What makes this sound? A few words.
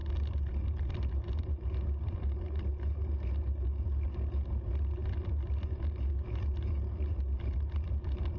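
wind noise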